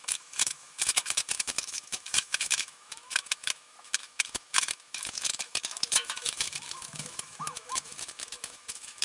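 Plastic toiletry bottles, tubes and small boxes being picked up and set down one after another: many light, irregular clicks, taps and rattles.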